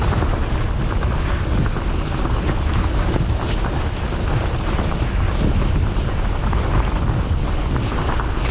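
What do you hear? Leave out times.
Wind rumbling steadily on the microphone of a rider-worn camera on a moving bicycle, mixed with tyre noise from gravel tyres rolling over a rough, wet road, and a few faint knocks.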